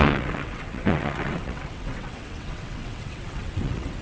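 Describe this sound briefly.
Rain falling steadily with thunder.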